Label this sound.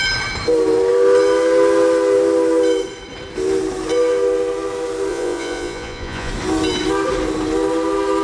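steam locomotive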